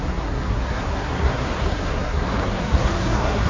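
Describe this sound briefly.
Ocean surf washing over and around the rocks of a jetty, surging several times as waves break, over a low rumble of wind on the microphone.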